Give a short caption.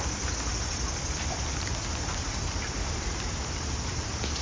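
Steady outdoor background noise: a constant high hiss with a low rumble beneath and scattered faint ticks, without a clear call or distinct sound from any animal.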